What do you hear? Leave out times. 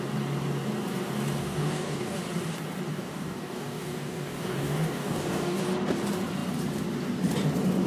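Bus engine running, heard from inside the passenger cabin.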